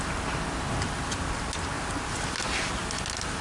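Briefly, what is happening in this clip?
Scattered sharp clicks and light clatters of small hard objects over a steady low background hiss.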